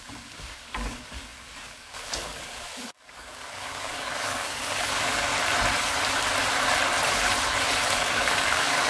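Pork in red pepper sauce sizzling in a frying pan, stirred with chopsticks, with a few light knocks against the pan. After a sudden cut about two and a half seconds in, the sizzle of pork and bean sprouts stir-frying swells to a loud, steady hiss.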